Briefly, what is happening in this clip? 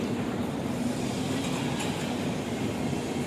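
Airport terminal hall ambience: a steady rumble with a faint hum running through it.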